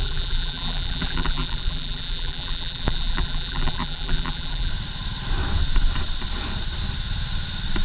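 Sport motorcycle ridden slowly over a broken, wet road: an uneven low rumble with scattered knocks and rattles, and a steady high-pitched whine above it.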